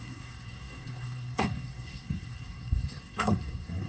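Two sharp clicks from plastic cable plugs being handled, about a second and a half apart, over a steady low hum.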